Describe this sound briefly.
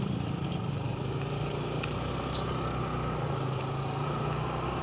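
Motorcycle engine running steadily while riding slowly in traffic, with road and wind noise.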